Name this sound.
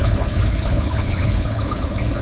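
running water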